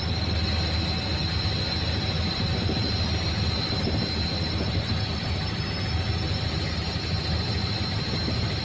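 Helicopter in flight heard from inside the cabin: a loud, steady drone of rotor and engine with a steady high whine over it.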